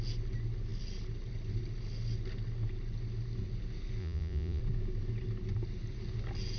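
Sportfishing boat's engine running steadily with a low drone.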